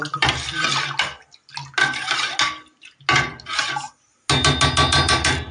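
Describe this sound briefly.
Metal spoon stirring spiced water in a steel bowl, scraping and clinking against its sides as the liquid swirls.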